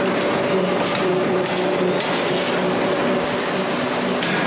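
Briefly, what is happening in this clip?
Drop-forging shop machinery hum with scattered, irregular impacts from the drop hammer working hot metal in the die.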